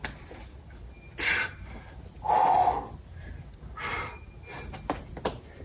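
A boulderer's short, sharp breaths and hard exhales while climbing. The loudest is a forceful, voiced exhale about two and a half seconds in, and two short clicks come about five and a half seconds in.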